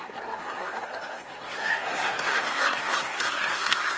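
Studio audience laughing, swelling louder about halfway through.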